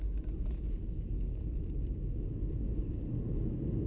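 Airliner on its landing roll, heard from inside the cabin: a loud, steady low rumble of the engines and the wheels on the runway.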